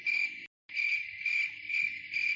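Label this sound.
cricket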